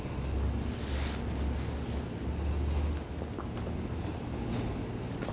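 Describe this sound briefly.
Steady low rumble of room background noise, with a few scattered soft knocks and clicks.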